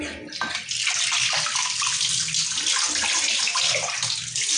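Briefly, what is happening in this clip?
A scouring pad scrubbing a silver oil lamp in short scratchy strokes.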